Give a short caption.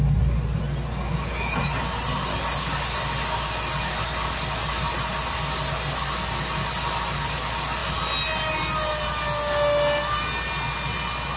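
Table-mounted router running with a chamfer bit.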